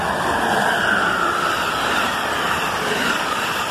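Amtrak passenger train led by an ACS-64 electric locomotive passing through the station at speed: a steady rush of wheel-on-rail and air noise that swells about a second in, with a whine that falls in pitch as it goes by.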